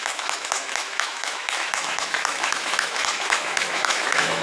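Applause led by one pair of hands clapping close by, sharp and steady at about four claps a second over fainter clapping behind. The claps slow and thin out near the end.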